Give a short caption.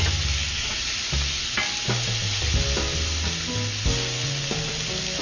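Diced onions frying in olive oil in a stainless steel skillet over medium-high heat, a steady sizzle throughout, stirred with a wooden spoon.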